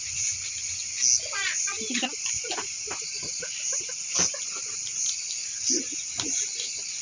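Steady chorus of crickets trilling, with short crackles and rustles of banana leaves being folded into cones by hand.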